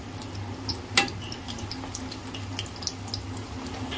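Cornflour-and-flour-coated sweet corn kernels deep-frying in hot oil in a kadhai: a steady sizzle with scattered crackles, and one sharp crack about a second in.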